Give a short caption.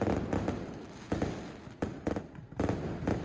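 Fireworks display: a rapid run of sharp bangs and crackling from aerial shells and fountains.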